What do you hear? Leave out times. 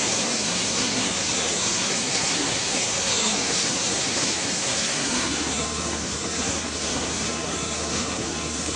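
Steady cabin drone of a single-engine light aircraft in flight: propeller and engine noise with rushing air, loud and unbroken.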